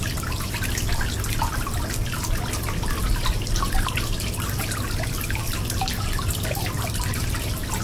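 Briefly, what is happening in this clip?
Wooden spoon stirring and folding cupcake batter in a bowl: a steady run of small wet clicks and light scrapes as the spoon works the batter.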